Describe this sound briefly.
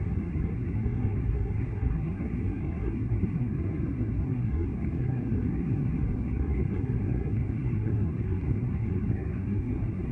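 Steady low roar of a jet airliner's cabin noise during its landing approach: engines and rushing air heard from inside the cabin, with no changes along the way.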